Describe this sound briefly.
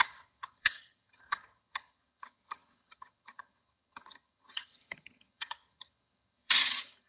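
Scattered small clicks and ticks of a screwdriver backing screws out of an Acer V226HQL monitor's plastic stand, with hands shifting the plastic parts.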